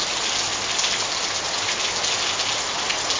Broads Rd, Lusaka, Zambia - Lusaka heavy rains....
soundscapes of the rainy season...